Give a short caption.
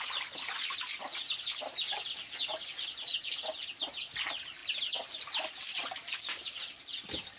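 Water running from a hose into a plastic basin, with splashing as leafy greens are rinsed and rubbed by hand in a metal bowl of water.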